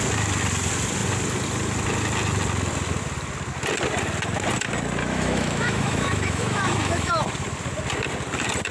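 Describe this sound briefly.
Small motor scooter's engine running unevenly at low speed as it rides through shallow floodwater, with scattered sharp splashing and clicking sounds.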